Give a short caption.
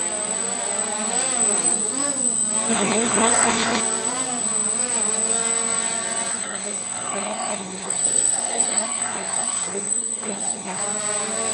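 Micro quadcopter's four Turnigy 1811 2900kv brushless motors spinning 5030 propellers in flight, a buzzing whine whose pitch keeps rising and falling as the throttle is worked to hold and move the craft. A steady high whine runs alongside.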